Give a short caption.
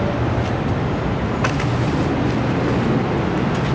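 City street traffic: a steady rumble of engines and road noise.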